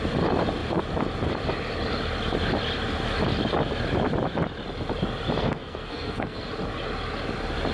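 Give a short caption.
A boat's engine running on the water, with wind buffeting the microphone in irregular gusts.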